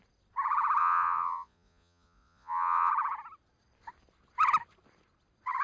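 An animal's calls: three long buzzy calls of about a second each, with a short sharp call between the second and third.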